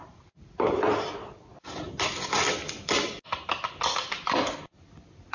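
A string of short clinks and knocks, about a dozen at irregular spacing, some ringing briefly: a ceramic bowl, a glass jar and a milk carton being handled and set down on a kitchen counter.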